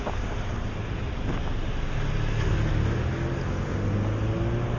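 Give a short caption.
Steady street rumble with a car passing.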